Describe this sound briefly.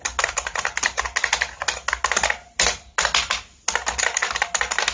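IBM Model M buckling-spring keyboard (1989) being typed on fast: a dense run of sharp, loud key clicks.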